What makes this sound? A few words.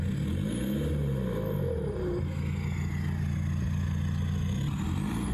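car exhaust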